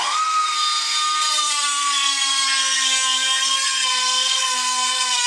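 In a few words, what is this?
cut-off tool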